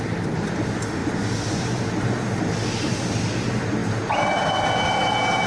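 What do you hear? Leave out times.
Mini UV flatbed phone-case printer running with a steady mechanical hum and soft recurring swells of hiss as its print and UV-lamp carriage works over the case.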